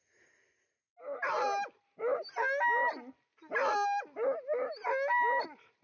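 Hunting dogs baying and barking excitedly at a hole in the ground where they have run a paca to earth. The run of loud calls starts about a second in, some short and some drawn out.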